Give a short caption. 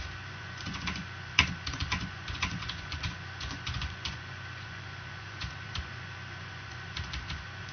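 Typing on a computer keyboard.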